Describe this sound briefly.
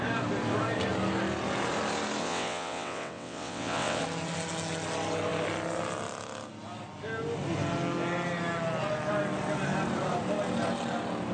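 Several enduro stock cars' engines running and revving together as they race around a paved oval, loud throughout, with the pitch of the engines rising and falling as cars accelerate and pass.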